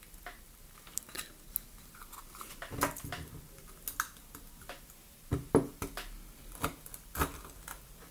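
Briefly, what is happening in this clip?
Scattered clicks, taps and small scrapes of a craft-knife blade prying the back panel off a small walnut clock case.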